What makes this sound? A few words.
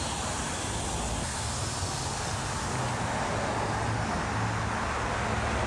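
outdoor noise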